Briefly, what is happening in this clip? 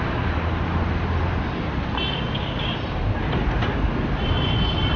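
Steady rumble of a train running along the track.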